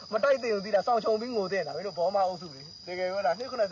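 A man talking into a handheld microphone, over a steady high-pitched insect drone.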